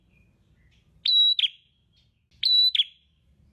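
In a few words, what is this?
prenjak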